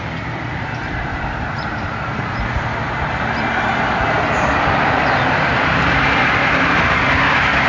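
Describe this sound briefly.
A car driving past on the street.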